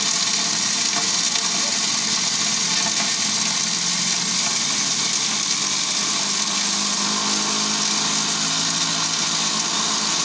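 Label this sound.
feed grinder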